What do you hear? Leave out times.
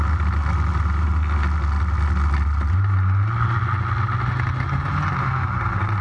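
HPI Baja 5B RC buggy's small two-stroke petrol engine running under load, heard close-up from a camera mounted on the car. Its pitch climbs and falls several times as the throttle opens and closes, with long stretches at a low, steady pitch in between.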